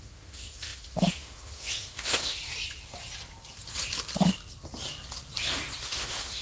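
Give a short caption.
Macaques shifting about on dry leaf litter.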